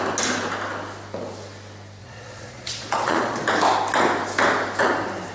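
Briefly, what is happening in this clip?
Table tennis rallies.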